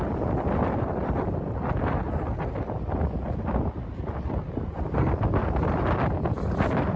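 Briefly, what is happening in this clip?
Wind buffeting the microphone: a loud, continuous rushing noise that swells and dips in gusts.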